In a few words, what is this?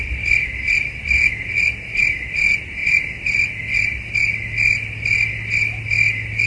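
cricket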